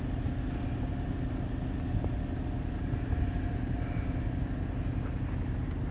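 Heavy rain falling, a dense steady hiss with low rumble on the wet microphone, over a faint steady low hum.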